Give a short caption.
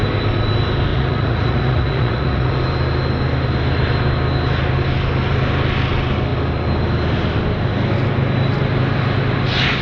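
BNSF diesel-electric freight locomotives working past in a steady, loud low engine drone, with a thin high steady whine above it.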